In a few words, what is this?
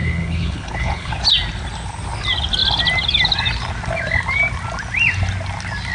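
birds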